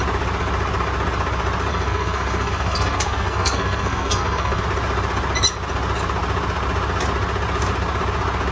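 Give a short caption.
Semi-truck diesel engine running steadily, with scattered short squeaks and clicks over it.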